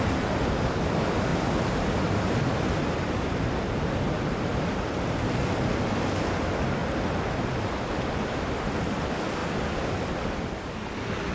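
Steady rush of wind on the microphone over breaking surf and choppy waves. Near the end a faint boat engine hum comes in.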